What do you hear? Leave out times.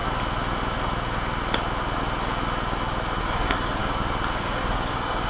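Steady hiss and hum of a low-quality microphone.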